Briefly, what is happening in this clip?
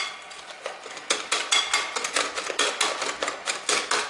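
Wire hand whisk beating egg batter in a glass bowl, its wires clicking and tapping against the glass with a slight ring.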